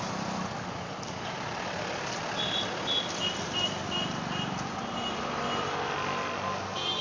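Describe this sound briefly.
Busy street traffic.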